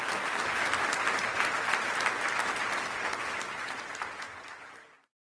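Audience applauding: dense, steady clapping that thins out near the end and then cuts off suddenly.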